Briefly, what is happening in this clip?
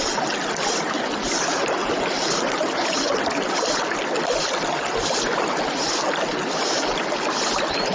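River water flowing and rippling steadily around a wading angler, with a few brief hissing swishes.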